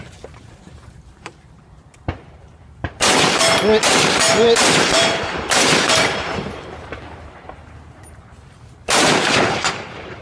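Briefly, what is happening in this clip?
About six rifle shots, most likely from a .308, fired prone at long-range targets.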